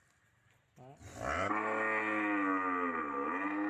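A cow mooing: one long, loud call that starts about a second in and is held to the end, its pitch dipping briefly partway through.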